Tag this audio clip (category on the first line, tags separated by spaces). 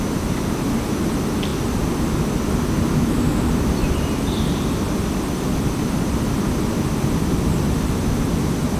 Soundscapes > Nature
data-to-sound soundscape sound-installation field-recording raspberry-pi weather-data alice-holt-forest Dendrophone modified-soundscape phenological-recording artistic-intervention natural-soundscape nature